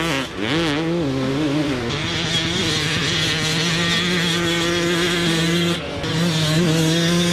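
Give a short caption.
Single-cylinder two-stroke engine of a Yamaha YZ250 enlarged to 300cc with an Athena kit, ridden hard on a motocross track. It revs high, its pitch repeatedly climbing and falling as the throttle is worked, with a few brief drops off the throttle.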